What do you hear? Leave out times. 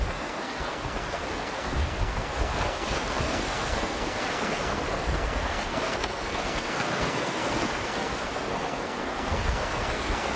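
Wind buffeting the microphone over waves on a choppy sea, with gusty low rumbles.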